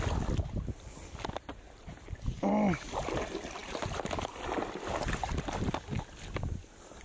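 Wind buffeting the microphone, with knocks from handling the spinning rod and reel while a hooked fish is stuck in the rocks. A man gives a short, loud exclamation about two and a half seconds in.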